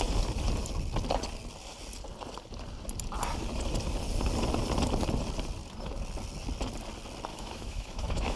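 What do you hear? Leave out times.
Mountain bike riding downhill on a dirt trail covered in dry leaves: tyre noise over dirt and leaves with the bike rattling and clicking over bumps.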